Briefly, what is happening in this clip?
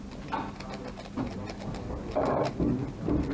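MoFang Thunderclap 3x3 speedcube being turned rapidly in one hand during a one-handed solve, a fast run of light plastic clicks.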